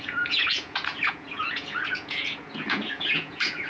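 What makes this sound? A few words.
budgerigar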